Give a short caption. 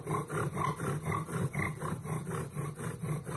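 Bow drill working: a tamarack spindle grinding and squeaking in its hearth board, in a steady back-and-forth rhythm from the bow strokes.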